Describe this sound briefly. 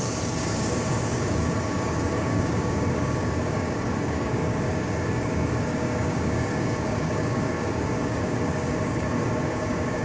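Metre-gauge work train running along the track, heard from aboard the hauling vehicle.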